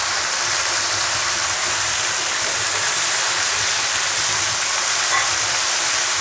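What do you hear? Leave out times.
Steady sizzling of green chillies, shallots and green tomatoes stir-frying in oil in a non-stick wok, turned now and then with a silicone spatula, as the tomatoes' juice cooks down.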